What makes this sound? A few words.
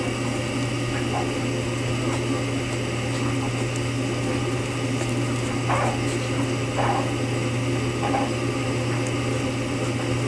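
puppy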